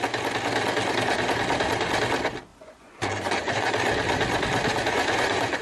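Janome mechanical sewing machine running in reverse, stitching a tight zigzag up the second side of a four-step buttonhole. It runs in stretches, stopping briefly twice, about two and a half seconds in and near the end, and starting again each time.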